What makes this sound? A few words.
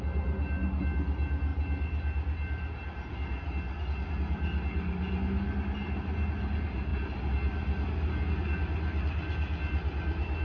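diesel locomotive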